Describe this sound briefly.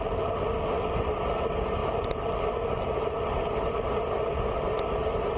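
Steady rush of wind buffeting a bicycle-mounted camera, mixed with tyre and road noise from riding at speed on a road bike.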